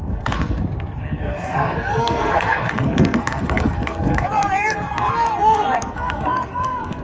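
A baseball bat strikes the ball with one sharp crack about half a second in, followed by several spectators shouting and cheering.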